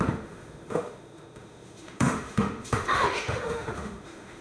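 Basketball dribbled on a hard floor: a handful of bounces at uneven spacing, the loudest about two seconds in.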